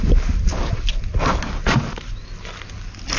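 Footsteps crunching over a beach of loose shells and sand, a few uneven steps that grow quieter in the second half.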